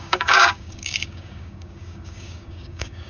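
A hard plastic side-skirt piece knocking with one short sharp clack, followed by a lighter tick about half a second later and a few faint clicks.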